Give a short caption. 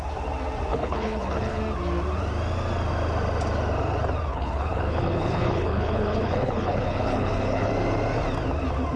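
Motorcycle riding at speed on a motorway, recorded on board: steady engine, wind and road rumble.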